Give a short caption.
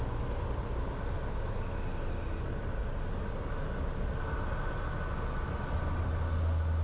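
Volvo VNL 760 semi truck driving at a steady pace: a steady low engine drone and road rumble.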